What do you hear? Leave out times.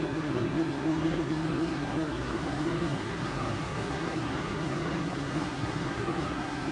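Steady running noise of factory machinery, with one constant mid-pitched drone over a broad hum.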